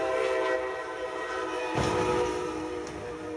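Brightline passenger train sounding a long, steady horn blast as it bears down on the crossing, then a sudden loud crash about two seconds in as it strikes the SUV stopped on the tracks. The horn keeps sounding after the impact and fades as the train passes.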